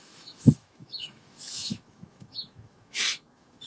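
A few faint, short, high bird chirps, with a soft thump under a second in and a short hiss a little past three seconds.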